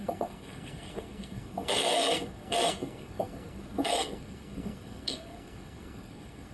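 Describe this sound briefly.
Handling noises at a badminton racket stringing machine.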